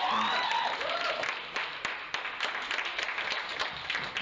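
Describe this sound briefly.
Audience applauding.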